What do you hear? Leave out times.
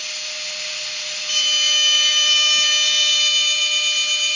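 Foredom rotary tool engraving glass: a steady high whine, with louder, harsh high grinding in three long stretches and quieter running between.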